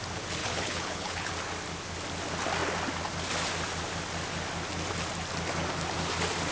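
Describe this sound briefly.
A steady rush of water and wind as a general cargo ship passes close by, its bow wave breaking along the hull.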